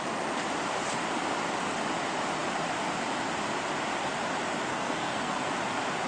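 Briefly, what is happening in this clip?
Whitewater rapids of the Little River rushing over rocks in a steady, unbroken stream of water noise.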